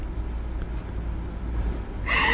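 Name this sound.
scream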